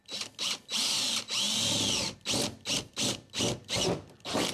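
Cordless DeWalt 18V XR drill with a 5 mm bit drilling through a car's sheet-metal boot lid. It runs in two short bursts, then a longer run of about a second and a half with a wavering whine, then about six short trigger pulses.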